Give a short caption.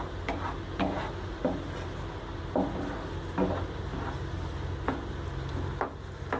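A spatula stirs a thick mashed yam masala in a nonstick kadai, giving irregular scrapes and taps against the pan over a steady low sizzle.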